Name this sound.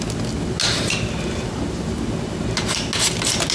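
vegetable peeler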